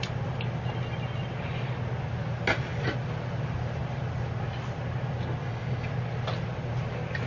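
A utensil clinking against a dish: one sharp clink about two and a half seconds in, and a few lighter clicks, over a steady low hum.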